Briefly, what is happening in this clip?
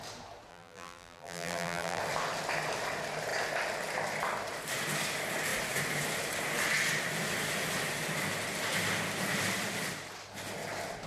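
Remotec bomb-disposal robot's electric motors running as it drives and works its arm, a noisy whir with a faint steady whine.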